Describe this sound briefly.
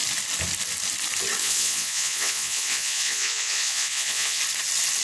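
Sliced onions sizzling as they fry in hot oil in a pan, stirred with a steel spoon that scrapes through them.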